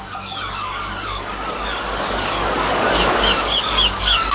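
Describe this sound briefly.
Surf washing on a shore, growing steadily louder.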